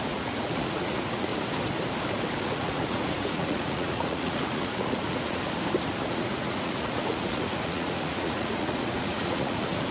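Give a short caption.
Muddy floodwater rushing steadily over a small waterfall and down an eroded gully.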